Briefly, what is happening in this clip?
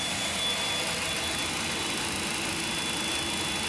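GE CF6 turbofan being turned over by its air starter at about 20% N2, just before fuel is introduced. Heard from the cockpit as a steady rushing noise with a thin, steady high whine.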